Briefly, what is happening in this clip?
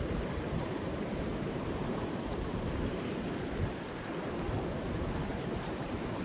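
Shallow river rushing over stones, a steady rushing noise.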